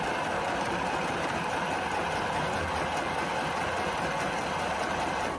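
Electric sewing machine running steadily, its needle stitching in a fast, even rattle, then stopping suddenly near the end.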